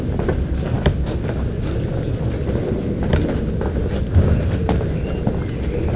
Sound effects > Human sounds and actions
Quiet street steps
Man walks in quiet small street in the beguinage of Tongeren, Belgium. Birds. Children.
steps, street, beguinage